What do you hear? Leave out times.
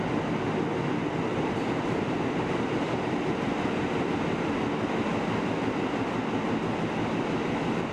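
A New York City Subway train running through a tunnel, heard from inside the front car: a steady rumble of wheels on the rails with the running gear underneath.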